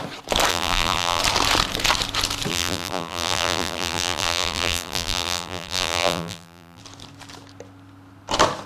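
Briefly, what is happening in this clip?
Foil-wrapped trading card packs and their cardboard hobby box being handled: packs crinkling and rustling as they are lifted out and stacked. The sound comes in two long stretches with a few short bursts between.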